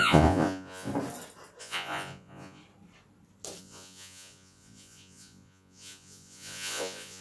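A woman's high-pitched excited squeal, held and then dropping away about half a second in. It is followed by intermittent crinkling of a plastic bag and bubble wrap being handled.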